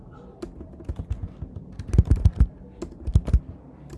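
Typing on a computer keyboard: irregular keystroke clicks in short quick runs with small gaps between them.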